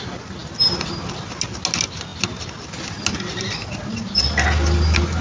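Scattered small clicks and taps of fingers and a tool on the nuts, studs and terminals of a Bosch alternator's regulator and rectifier end. A low steady hum comes in about four seconds in.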